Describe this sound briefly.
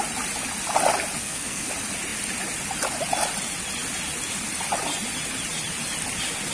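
Soft, steady trickle of pond water, with a few faint short sounds now and then.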